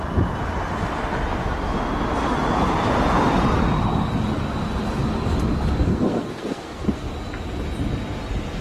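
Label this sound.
freight train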